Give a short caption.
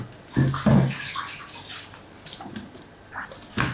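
Raw kazy horse-meat sausages being handled and shifted in a wet plastic tub: irregular wet slaps and sloshing.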